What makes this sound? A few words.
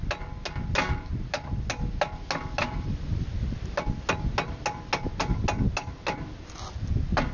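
hammer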